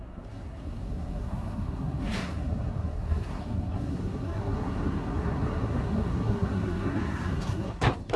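A low rumble that swells over several seconds, with a faint tone rising inside it, ending in two sharp hits about a third of a second apart, after which the sound drops away abruptly.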